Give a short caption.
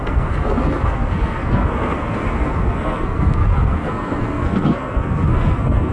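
Whitewater river rushing steadily around an inflatable kayak, with kayak-paddle strokes splashing in the current and wind buffeting the microphone as a low rumble.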